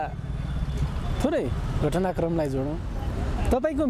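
A person talking in short phrases over a steady low rumble of road traffic.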